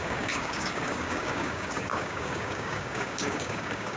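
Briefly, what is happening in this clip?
Steady rain falling, with scattered louder drops striking close by.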